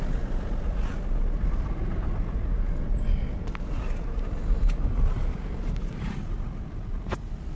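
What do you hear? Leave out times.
Car driving slowly, heard from inside the cabin: a steady low rumble of engine and tyres, with scattered light clicks and knocks.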